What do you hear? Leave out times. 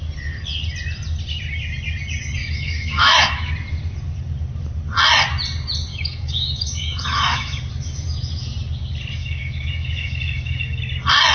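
Gray fox barking.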